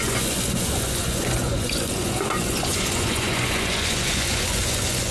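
Steady sizzle of food frying at a street food stall, with two sharp clicks near the middle.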